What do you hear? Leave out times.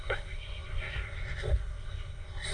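Outdoor rural ambience: a steady low rumble with faint, scattered bird chirps over it.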